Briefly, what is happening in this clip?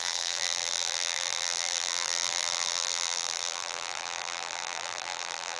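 Vertical band saw mill running steadily while its blade rips lengthwise through a log, a loud, steady high-pitched hiss.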